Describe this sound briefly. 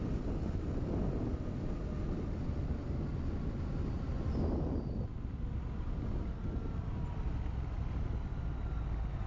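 Triumph Thruxton RS motorcycle engine running on the move, mixed with wind and road noise. The engine note rises and falls with the throttle.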